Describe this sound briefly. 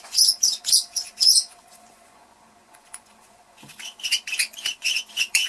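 A hand deburring tool being twisted against the mouth of a 7.62x39 brass case, making quick rhythmic metal-on-brass scraping strokes that chamfer and deburr the freshly trimmed mouth. The strokes come in two runs of about a dozen each.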